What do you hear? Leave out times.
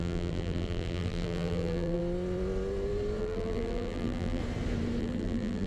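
Suzuki GSX-R 600's inline-four engine and exhaust under way, pulling up through the gears.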